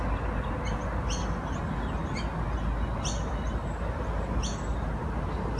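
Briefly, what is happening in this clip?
Small birds chirping again and again in short, quick falling calls over a steady low rumble.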